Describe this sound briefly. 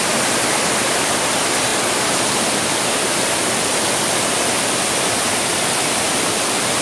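Small waterfall: water pouring over rocks in a steady, unbroken rush.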